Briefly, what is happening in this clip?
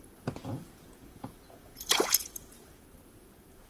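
Small pike hooked on a spinner thrashing at the water surface.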